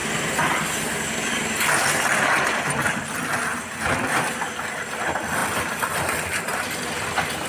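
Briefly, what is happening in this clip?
SANY SY225 excavator's diesel engine running steadily under load with a constant hum.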